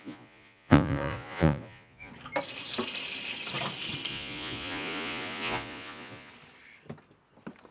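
Two sharp knocks, then a kitchen mixer tap running into a plastic bucket held in a stainless steel sink, filling it. The water runs steadily for about four seconds and tapers off near the end.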